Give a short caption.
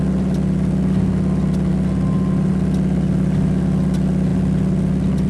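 Single-engine floatplane's engine and propeller running steadily, heard from inside the cabin.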